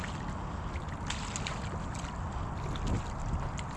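Steady low rumble of wind and water, with scattered faint ticks and no clear pitched tone.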